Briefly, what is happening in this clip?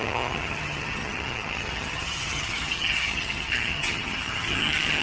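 Traffic on a wet street.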